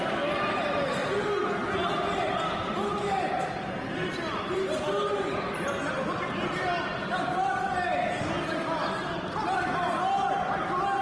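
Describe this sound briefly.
Indistinct voices of coaches and spectators calling out in a large gymnasium hall during a wrestling bout.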